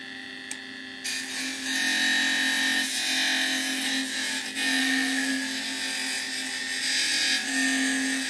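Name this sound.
wood lathe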